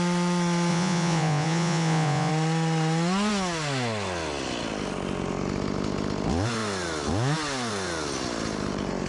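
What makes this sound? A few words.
chainsaw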